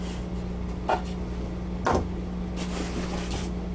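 Styrofoam packing pieces and shipping box being handled: three short, light knocks, the loudest about two seconds in.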